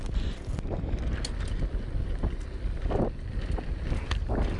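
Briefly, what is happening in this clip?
Downhill mountain bike ridden fast over a dirt trail: wind buffeting the camera microphone in a heavy rumble, with the tyres running over the dirt and the bike rattling and knocking over bumps.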